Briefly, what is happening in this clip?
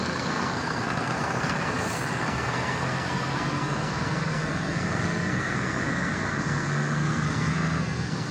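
MAZ-103 city bus heard from on board, its engine and road noise running.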